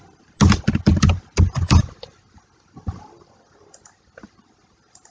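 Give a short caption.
Computer keyboard and mouse clicks.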